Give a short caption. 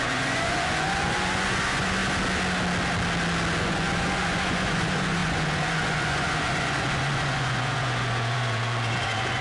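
Kawasaki ZX-10R's inline-four engine pulling on the road.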